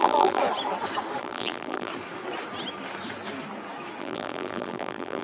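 A bird chirping over and over: a short, high, falling chirp about once a second.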